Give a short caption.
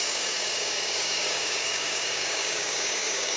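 Harbor Freight Hercules 15-amp cut-off saw grinding steadily through thick steel angle, its abrasive wheel and motor running under load.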